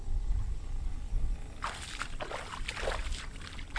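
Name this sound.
water splashing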